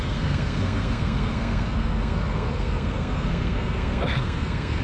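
Road traffic running steadily, a continuous low rumble with hiss over it. A brief, higher sound cuts through a little over four seconds in.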